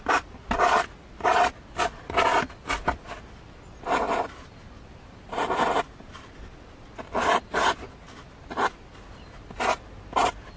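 Felt-tip marker writing on cardboard: about fifteen separate pen strokes, most quick and a few up to about a second long, with short pauses between them.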